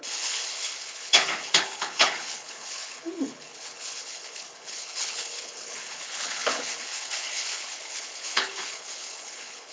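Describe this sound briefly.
Thin disposable plastic gloves crinkling and rustling as hands press and shape rice balls.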